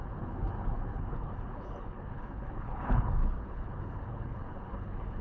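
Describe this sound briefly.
Car driving, heard from inside the cabin: steady engine and tyre noise on the road.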